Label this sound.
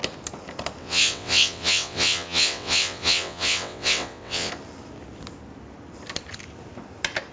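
ratchet wrench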